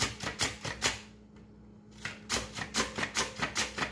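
Peeled raw potato pushed back and forth across a plastic handheld mandoline slicer, a thin slice cut with each quick scraping stroke, about five strokes a second. The strokes stop for about a second partway through, then start again.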